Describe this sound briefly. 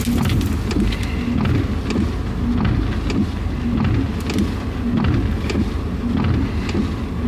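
Car cabin noise: a steady low rumble from the car, with scattered light clicks and rustles of a phone and clothing being handled.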